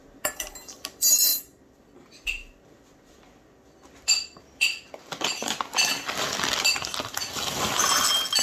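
A thick plastic Chex Mix bag crinkling in the hands a few times, then, from about five and a half seconds in, snack mix pouring out of the bag into a glass bowl with a dense rattle and clink of hard pieces.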